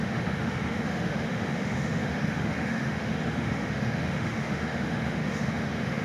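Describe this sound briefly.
Steady low rumbling background noise, even and unbroken, with a few faint soft ticks now and then.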